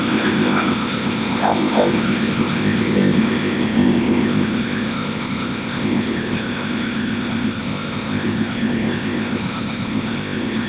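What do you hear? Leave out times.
Tricopter's motors and propellers running with a steady whine, heard close up from a phone mounted on the craft.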